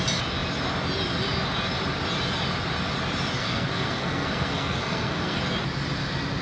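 An engine running steadily at an even pitch: a constant low hum with no revving or change in speed.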